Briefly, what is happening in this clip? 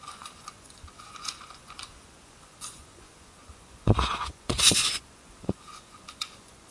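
Coins and grit rattling, clinking and scraping inside the plastic tank of a Kärcher WD1 wet and dry vacuum as it is tilted and cleared out by hand, in irregular short clicks.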